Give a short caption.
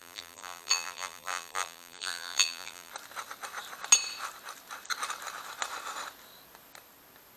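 Metal spoon stirring slime mixture in a ceramic plate, clinking and scraping against the plate again and again.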